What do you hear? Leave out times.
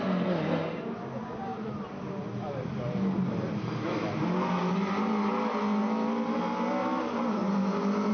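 A Lada rally car's four-cylinder engine revving hard as it is driven through a tight stage.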